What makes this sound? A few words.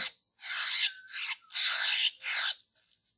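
laughingthrush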